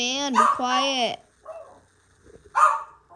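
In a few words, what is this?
dog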